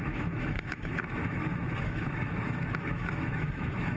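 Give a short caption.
Steady rumble of wind and road vibration on a bicycle's handlebar-mounted camera riding a rough road, mixed with the engines of nearby traffic.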